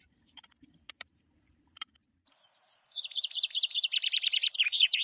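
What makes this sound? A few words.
bird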